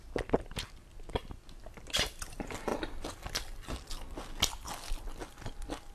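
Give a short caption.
Close-miked biting and chewing of crisp, crumb-coated layered pastry buns: many short crackly crunches scattered throughout.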